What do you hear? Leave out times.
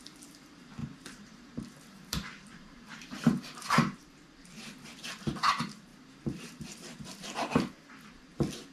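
Knife slicing raw beef on a cutting board: irregular knocks and taps as the blade goes through the meat and hits the board, with a faint steady hum underneath.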